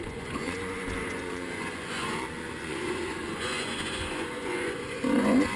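Husqvarna off-road motorcycle engine running at moderate, slowly varying revs, with a quick rise and fall in pitch from a throttle blip about five seconds in.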